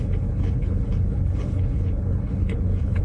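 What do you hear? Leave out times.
Steady low hum of a car idling, heard inside its cabin, with faint scattered clicks and crunches of someone biting into and chewing a crispy chicken sandwich.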